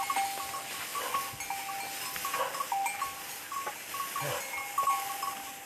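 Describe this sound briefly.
Bells on bullocks ringing in a steady, rapidly repeating tinkle as the animals walk in circles over straw, treading out grain in traditional threshing, with occasional soft knocks.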